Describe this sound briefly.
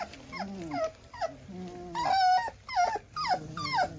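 Newborn German Shorthaired Pointer puppies squealing and whimpering.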